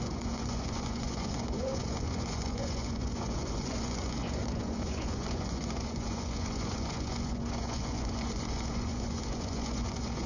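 Gasless flux-cored arc welding on structural steel: the arc crackles steadily and densely without a break, over a steady low hum.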